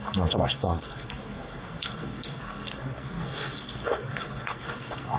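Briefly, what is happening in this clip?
Close-up eating sounds: biting and chewing crispy potato pancake, with sharp clicks of metal chopsticks against the plates and pan.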